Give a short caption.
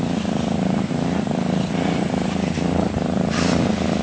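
A cat purring steadily and softly while being stroked, with a few faint rustles from the hand and bedding.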